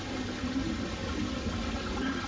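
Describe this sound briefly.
Water dumped from a full 500-litre hot liquor tank, running steadily across the floor and pouring down a floor drain.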